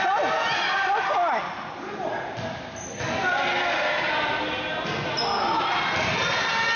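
A basketball bouncing on a hardwood gym floor amid sneaker squeaks and children's voices calling out, all echoing in a large hall.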